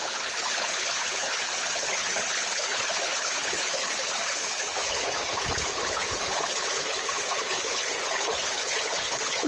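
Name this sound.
stream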